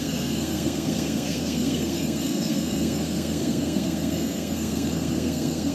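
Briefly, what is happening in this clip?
Airbus A319 airliner's jet engines running steadily on the ground, a constant low rumble with a thin whine above it.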